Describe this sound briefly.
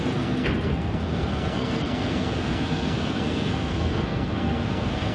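Loaded freight wagons of a works train rolling past on the rails: a steady, continuous rumble of wheels and wagons.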